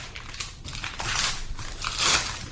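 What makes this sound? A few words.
card pack wrapper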